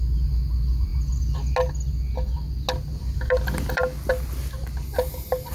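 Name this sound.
animal bell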